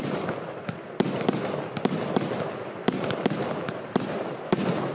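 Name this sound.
fireworks cake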